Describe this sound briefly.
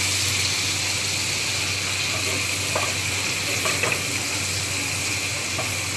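Chopped tomatoes going into sautéed pork and onion in hot oil in a stainless steel pot.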